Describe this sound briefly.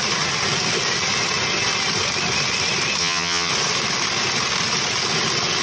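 Steady, dense din of a pachinko parlor: the mixed noise of many pachinko machines running.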